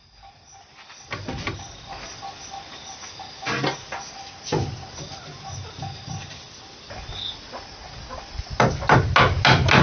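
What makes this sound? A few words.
hammer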